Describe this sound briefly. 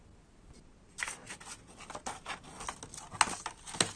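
Paper cassette J-card insert being folded up and handled.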